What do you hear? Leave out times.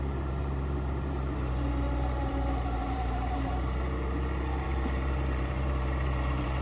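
Diesel engine of a Kobelco SK100-1 hydraulic excavator running steadily while it works.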